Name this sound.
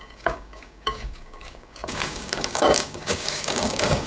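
water tap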